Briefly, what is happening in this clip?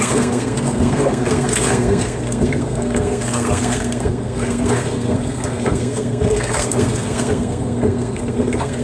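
Maytag wringer washer agitating a load in soapy water: water sloshing and swishing in the tub over a steady mechanical hum.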